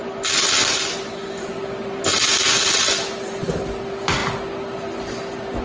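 MIG welder striking two tack welds on steel angle iron: the first about half a second long, the second nearly a second, then a brief third blip about four seconds in. A steady low hum runs underneath.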